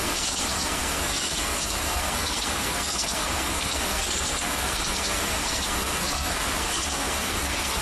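Tit nestlings in a nest box giving faint, high-pitched chirps in short quick trills, about one a second, over a low steady hum.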